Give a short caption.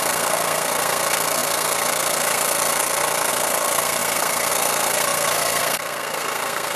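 Engine of a large-capacity water pump running steadily.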